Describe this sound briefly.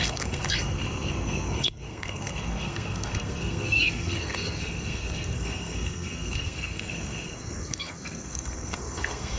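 Water sloshing and a fishing net being handled at the edge of a flooded river, over a steady low rumble, with a pulsing high trill that comes and goes in stretches and a couple of short bursts of rustling and splashing.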